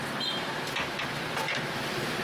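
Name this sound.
cleaver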